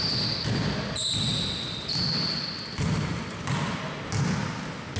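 A basketball being dribbled on a hardwood court, a bounce about every three quarters of a second, with short high squeaks in between.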